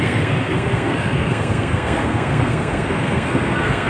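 Steady urban background noise with a low rumble and no distinct events.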